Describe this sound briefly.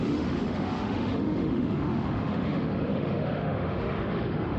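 Dassault Rafale's twin jet engines at high power for a carrier catapult launch.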